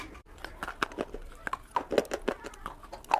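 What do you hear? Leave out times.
Close-miked crunching and chewing of a slate clay bar: dense crackling crunches that go on without a break.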